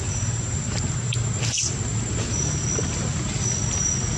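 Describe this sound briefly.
Outdoor background with a steady low rumble and a thin, steady high-pitched whine, broken by a few sharp clicks.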